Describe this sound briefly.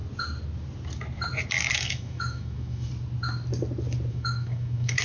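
Light clicks and rattles of small wire connectors and plastic parts being handled inside an opened syringe pump.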